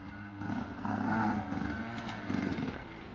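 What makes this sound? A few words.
dirt bike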